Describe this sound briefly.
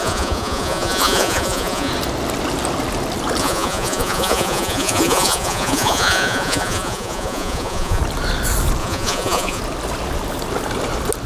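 Shallow water lapping and trickling over rocks at the shoreline, with scattered light clicks.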